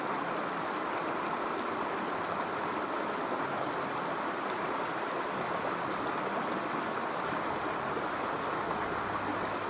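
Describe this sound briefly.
A shallow river running over rocks, a steady rush of flowing water.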